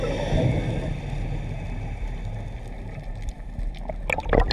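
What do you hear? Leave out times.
A scuba diver's own breathing through a regulator, heard underwater from a mask-mounted camera housing.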